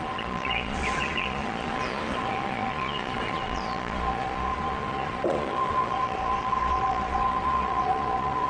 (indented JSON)
{
  "title": "Liancheng Rd., Zhonghe Dist., New Taipei City - Beside the river",
  "date": "2012-02-14 16:55:00",
  "description": "Beside the river, Traffic Sound, Birds singing, The sound of the construction site\nSony Hi-MD MZ-RH1 +Sony ECM-MS907",
  "latitude": "25.00",
  "longitude": "121.49",
  "altitude": "12",
  "timezone": "Asia/Taipei"
}